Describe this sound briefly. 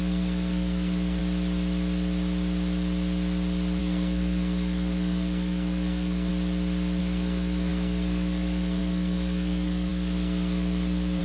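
Steady electrical mains hum with a buzz of overtones and a faint hiss, unchanging throughout, with no other sound.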